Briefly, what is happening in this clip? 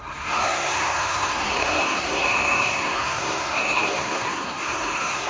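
Ryobi 18-volt 10-inch cordless chainsaw with a brushed motor, spinning up and cutting through a log; the motor's whine sags in pitch several times as the chain bites into the wood.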